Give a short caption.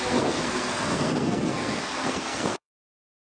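Steady outdoor rush of wind on the microphone mixed with the sound of water.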